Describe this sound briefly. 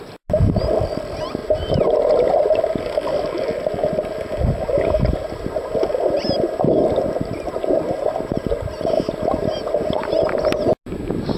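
Underwater sound of a dolphin pod: thin rising and falling whistles over a loud rushing water noise with scattered knocks.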